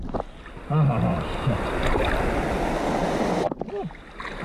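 Creek water moving and lapping, with short muffled vocal sounds about a second in and again near the end, just after a sharp knock.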